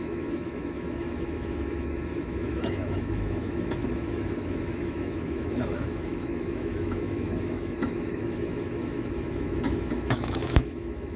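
Stick welder humming steadily, with a few light metal clicks, then a short crackle of the arc about ten seconds in as a tack weld is struck on a bent steel flat-bar ring.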